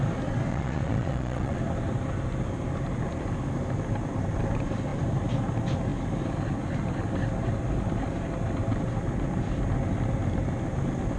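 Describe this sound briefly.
HO scale model train rolling along the track, heard from a camera car riding on it: a steady rumble of wheels on rail with a faint motor hum. There are a few short clicks.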